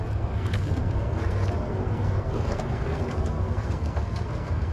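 Steady rush of a fast, high-running river current around the wading angler, with a low rumble of wind on the microphone. A few small ticks and splashes are scattered through it.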